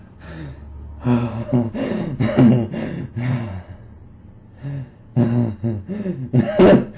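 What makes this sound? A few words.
human voice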